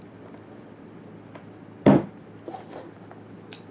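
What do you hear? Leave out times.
A fixed-blade knife chopping and splitting sticks of resinous fatwood against a wooden board: about ten sharp knocks and cracks at irregular intervals.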